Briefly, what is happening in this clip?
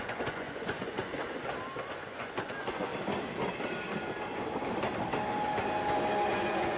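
Vintage passenger coaches rolling past close by, their wheels clacking over the rail joints in a dense run of ticks.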